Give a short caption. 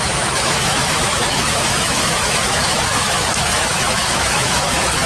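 Steady rain falling on broad leaves, with faint scattered ticks of single drops.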